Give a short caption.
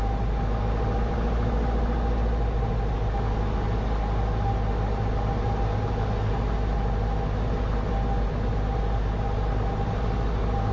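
Steady drone of a Grumman American AA-5 single-engine light aircraft's piston engine and propeller on final approach, an even hum that holds without change.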